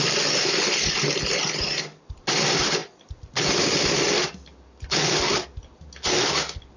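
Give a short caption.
Cordless drill boring a 32 mm spade bit through a wooden disc on a nearly flat battery.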